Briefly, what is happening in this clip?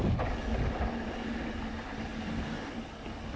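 Mountain bike ridden fast down a dry dirt trail: knobby tyres rolling over packed dirt and the bike rattling.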